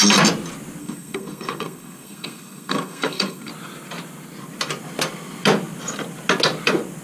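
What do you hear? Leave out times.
Fluorescent tubes being gripped and twisted in the sockets of a ceiling troffer, with plastic-and-metal scraping and clicking.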